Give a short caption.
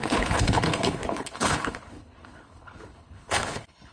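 Groceries being unpacked from a shopping bag onto a stone countertop: plastic packaging crinkling and rustling in quick crackles, with items set down.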